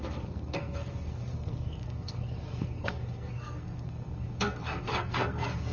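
Metal spatula scraping and clicking against the grill grate as skin-on redfish fillets are lifted off, with light sizzling. The clicks and scrapes come thickest near the end.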